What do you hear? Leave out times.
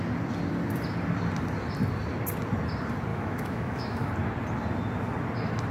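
Street ambience.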